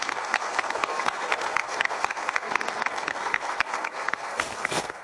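A roomful of people applauding, a dense stretch of hand clapping that thins out and stops about four and a half seconds in.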